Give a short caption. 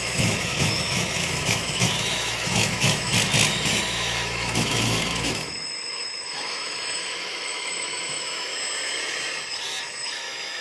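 Electric hydraulic pump of a 1/14 LESU hydraulic RC road roller running with a steady whine.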